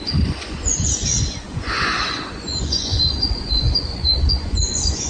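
Small birds chirping, a short high chirp repeated many times with a few quick falling notes, over an uneven low rumble of wind on the microphone. A brief soft rustle about one and a half seconds in.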